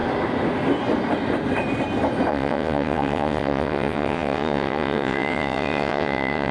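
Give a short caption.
Doublestack intermodal well cars rolling past: a steady rumble and clatter of steel wheels on the rails.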